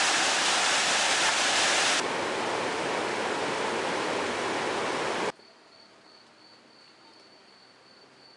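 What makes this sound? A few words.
rushing noise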